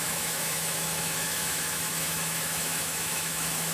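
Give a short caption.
Sawmill log band saw running steadily as the carriage feeds a camphor log through the blade, sawing off a thick slab.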